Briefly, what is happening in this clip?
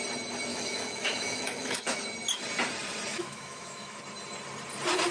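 Machinery running steadily.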